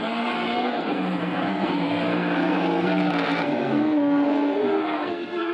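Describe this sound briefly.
Several Spezialcross autocross buggies with engines over 1800 cc racing on a dirt track, their engines revving up and down in pitch as they accelerate, shift and pass.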